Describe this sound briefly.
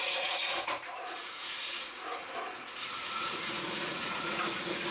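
A hollowing tool scrapes inside a log spinning on a wood lathe at about 425 rpm, refining the inner walls of a hollowed-log birdhouse.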